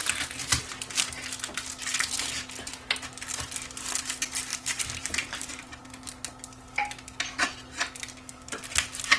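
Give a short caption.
Hands working clear adhesive tape over a foil shield in a plastic case.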